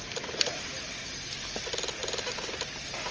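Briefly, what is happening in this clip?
African wild dogs calling with short chattering squeaks in quick bursts, several times over, while feeding on a wildebeest kill.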